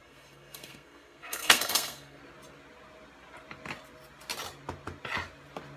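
Metal kitchen utensils, a knife and a cheese grater, clattering and scraping against a stainless steel pot, with one loud scrape about one and a half seconds in and several lighter clinks and knocks later.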